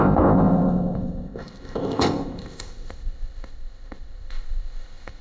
Sound effects > Objects / House appliances
Bomb shelter door closing
In the basement of our apartment building, there is a bomb shelter with heavy metal doors, kind of like submarine doors. This is the sound of it closing.
shelter, doors, opening, door, metal, heavy, closing